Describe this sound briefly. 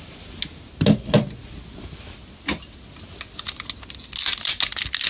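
Hard plastic parts of a DX Zyuohger combining robot toy clicking and rattling as they are handled and snapped together, in clusters of sharp clicks. There are a few duller knocks as pieces are set down.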